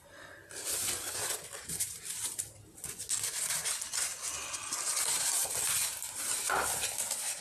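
Sheets of ribbed decorative paper being handled and slid across a wooden tabletop: irregular rustling and scraping, with a sharper tap near the end.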